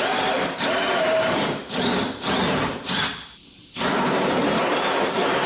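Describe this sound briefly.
Electric drill boring holes into the wooden top of a chest of drawers, its motor whine rising and falling in speed.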